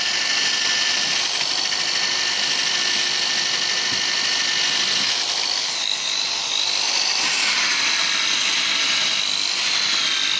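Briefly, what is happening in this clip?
Power-driven wire cup brush scrubbing rust off an old adjustable wrench.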